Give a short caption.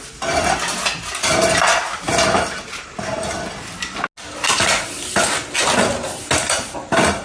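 Irregular metallic scraping and clinking, short strokes at uneven intervals, some of them ringing briefly.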